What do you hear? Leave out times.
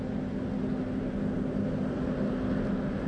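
Electric locomotives hauling a goods train approaching, a steady hum of two held tones over the noise of the train, growing louder as it nears.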